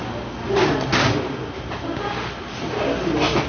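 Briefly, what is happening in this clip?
Paper and packaging being handled and unfolded by hand: irregular rustling with scattered light clicks and taps.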